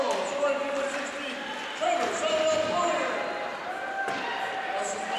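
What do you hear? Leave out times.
Ice hockey rink sound: spectators talking and calling out in the stands, with the sharp clacks of sticks on the puck and ice.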